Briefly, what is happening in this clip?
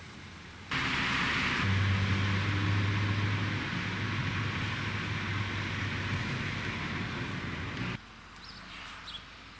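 Noise inside a moving car: a steady rush of road and wind noise with a low, even engine hum.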